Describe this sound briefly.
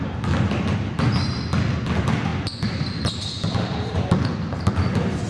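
Basketballs dribbled on a hardwood gym floor: a steady run of quick bounces, with short high sneaker squeaks on the wood a few times.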